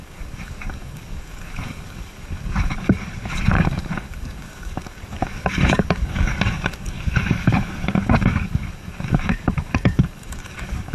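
Footsteps on rocky ground with brush scraping close against clothing and gear: irregular sharp knocks and clicks over a low rustle, sparse at first and much busier from about two and a half seconds in.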